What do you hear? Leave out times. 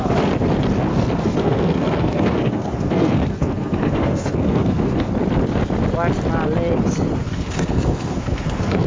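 Steady wind buffeting the microphone, mixed with the wash of surf breaking on a pebbly beach.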